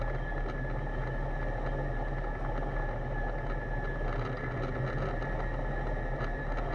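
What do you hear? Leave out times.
Foxbat A22LS light aircraft's Rotax 912 flat-four engine and propeller droning steadily in flight, heard inside the cockpit with air rushing past.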